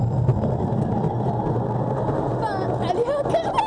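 Tram rolling past at ground level right beside the track, a loud, steady rumble of wheels and running gear. Voices call out over it in the last second or so.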